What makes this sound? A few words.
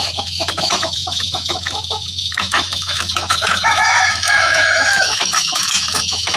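rooster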